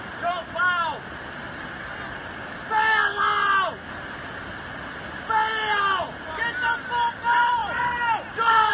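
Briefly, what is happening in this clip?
Water pouring over a low-head dam as a steady rush.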